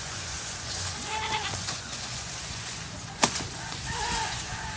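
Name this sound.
goat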